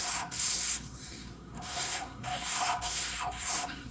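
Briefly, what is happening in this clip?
Black felt-tip permanent marker drawn across paper in a series of short strokes with pauses between them, a dry scratching hiss. Some strokes carry a faint squeak.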